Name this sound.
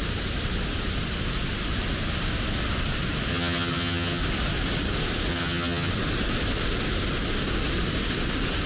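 river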